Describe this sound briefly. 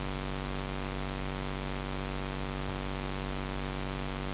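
Steady electrical hum with hiss.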